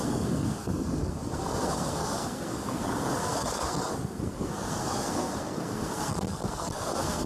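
Wind rushing over the microphone while skiing downhill, with the hiss of skis on soft spring snow swelling and fading about every second and a half as the skier links turns.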